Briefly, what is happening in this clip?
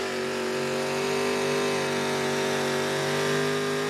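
A pulling vehicle's engine running at full throttle during a hook.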